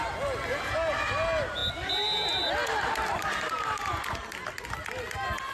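Poolside spectators shouting and cheering at a water polo game, with a single short, high referee's whistle blast about halfway through. Scattered hand claps follow through the second half.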